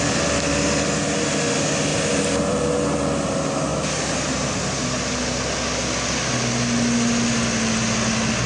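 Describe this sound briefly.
Case 580 Super M Series II backhoe's four-cylinder turbo diesel engine running.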